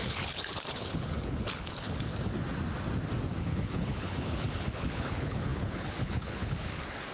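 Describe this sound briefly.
Wind buffeting the microphone: a steady low rumble.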